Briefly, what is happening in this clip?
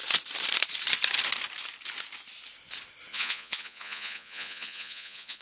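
Newspaper pages rustling and crinkling as they are handled and turned, in an irregular run of crackles.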